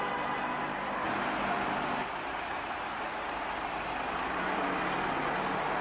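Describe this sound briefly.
City street traffic with a car engine idling steadily.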